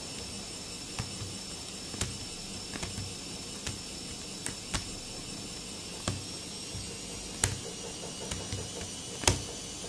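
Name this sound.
slime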